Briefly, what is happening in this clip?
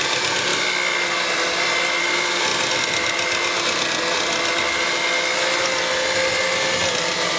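Handheld electric mixer running steadily, its beaters whipping a thick cream-soap paste. The motor gives a steady whine that wavers a little in pitch as the beaters move through the paste.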